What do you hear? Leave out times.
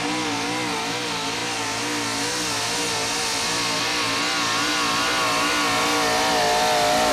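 Big-block V8 engines of pulling pickups running at high revs under load while dragging a sled, the pitch wavering and climbing.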